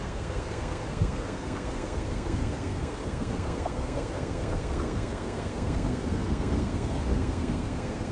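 Steady rushing noise of wind and small waves on choppy open water.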